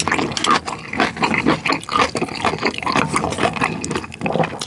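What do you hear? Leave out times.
Close-miked eating of pork-and-rice soup: a spoon stirring and scooping in the broth, slurping and chewing, with many small wet clicks.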